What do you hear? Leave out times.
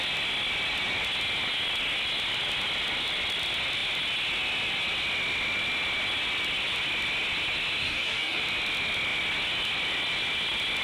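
Concrete saw cutting through a concrete slab: a steady, high-pitched whine whose pitch wavers slightly.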